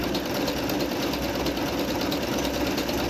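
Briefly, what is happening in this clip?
Singer Mon Ami Nu computerized sewing machine running steadily at speed, its needle stitching a decorative scalloped embroidery pattern into cloth.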